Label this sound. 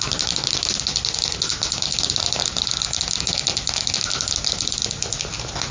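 fingernail tapping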